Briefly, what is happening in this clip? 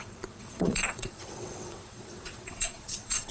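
Small objects being handled and set down on a table.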